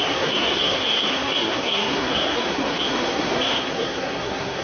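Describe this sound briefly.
A bird calling in woodland.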